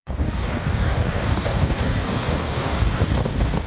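Storm wind and breaking sea waves, a loud steady rush of wind and surf with wind buffeting the microphone, starting abruptly just after the start.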